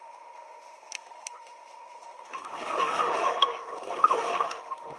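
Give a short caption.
Scuba diver's regulator breathing underwater.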